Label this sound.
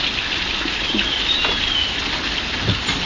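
outdoor ambience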